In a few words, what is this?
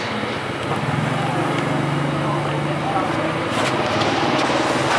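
ratchet wrench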